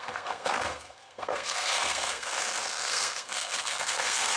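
Cardboard box and its packaging being handled and opened: a loud rustling burst a little under a second in, a short pause, then continuous rustling and crinkling.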